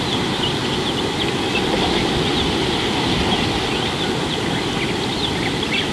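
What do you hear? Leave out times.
Riverbank bush ambience: many short, high bird chirps scattered throughout, over a steady low background noise.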